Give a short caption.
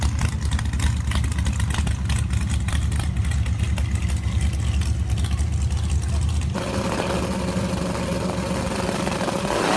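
Drag-racing car engines running at idle with a strong low pulsing at the starting line.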